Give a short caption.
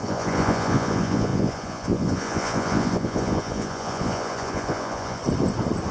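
Shallow water splashing and small waves washing in surges against a muddy shore as a golden retriever wades out dragging a heavy, leafless branch, with wind rumbling on the microphone.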